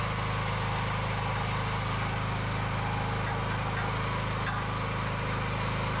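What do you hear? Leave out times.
Engine-driven hydraulic log splitter running steadily, its note shifting a few times, as logs are pushed through the splitting wedge.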